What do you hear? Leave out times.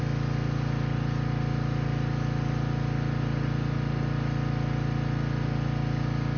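Small vertical-shaft gasoline engine of a pressure washer running steadily, driving a new CanPump axial pump that is spraying a high-pressure water jet.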